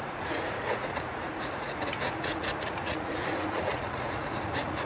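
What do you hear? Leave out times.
Fixed-blade knife shaving thin curls down a split stick of wood to make a feather stick: repeated short scraping strokes of the blade along the grain.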